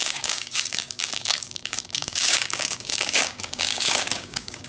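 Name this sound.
foil wrapper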